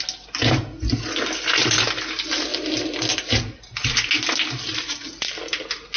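A hand squishing and stretching a large mound of crunchy slime full of beads and foam pieces: wet squelching with a dense run of small crackles and pops, thinning out near the end.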